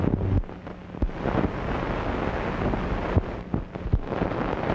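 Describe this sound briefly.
Soundtrack noise from an old film over black leader.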